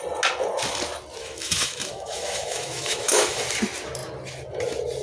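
Plastic bubble-wrap packaging crinkling and rustling as it is handled, with a few sharp crackles, the loudest about three seconds in.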